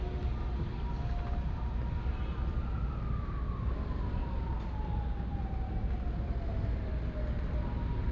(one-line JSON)
{"title": "Guangfu Rd., Yilan City, Yilan County - At the bus station", "date": "2016-11-18 17:32:00", "description": "At the bus station, Traffic sound, ambulance", "latitude": "24.75", "longitude": "121.76", "altitude": "14", "timezone": "Asia/Taipei"}